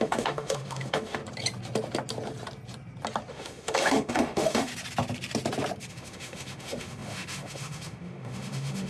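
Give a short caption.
A cloth rubbing and wiping over BMW E36 plastic centre-console trim, with scattered clicks and knocks as the pieces are handled, over a steady low hum.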